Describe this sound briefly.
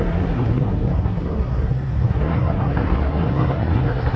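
Benelli TNT 25's single-cylinder engine running under way, its note holding steady for stretches and shifting pitch a few times as the speed changes, with a steady rush of wind noise.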